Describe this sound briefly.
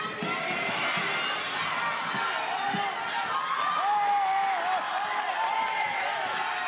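Basketball dribbled on a gym floor during play, under a crowd talking and shouting.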